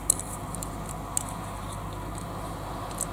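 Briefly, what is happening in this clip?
Handling sounds from a small diecast toy car being turned in the fingers: scattered light clicks and taps over a steady hiss.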